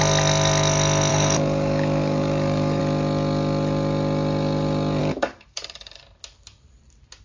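Nespresso capsule machine's pump buzzing steadily while it brews coffee into the cup. It stops abruptly about five seconds in, and a few faint clicks follow.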